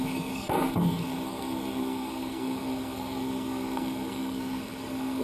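Trigg A200 brake caliper set down on a metal workbench: two sharp knocks close together about half a second in, with a lighter click near the end. A steady low hum runs underneath.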